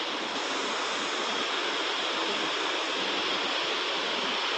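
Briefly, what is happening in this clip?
A steady, even rushing hiss at a constant level, with no distinct events in it.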